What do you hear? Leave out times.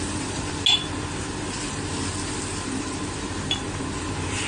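Aloo paratha frying on a griddle: a steady faint sizzle under sharp clinks and scrapes of a spatula against the pan.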